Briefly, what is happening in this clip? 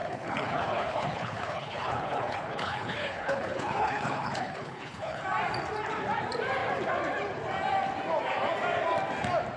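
A basketball being dribbled on a hardwood gym floor, with voices of players and spectators calling out over it.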